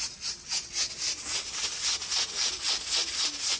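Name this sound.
pressure cooker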